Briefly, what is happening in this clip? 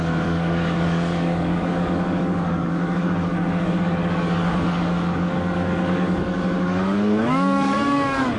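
Polaris Khaos 850 snowmobile's two-stroke engine running under way over snow, mostly at steady revs.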